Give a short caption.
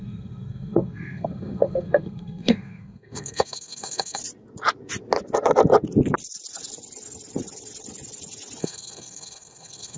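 A restored hatchet with a metal handle being handled on a concrete floor: a few sharp clicks and taps.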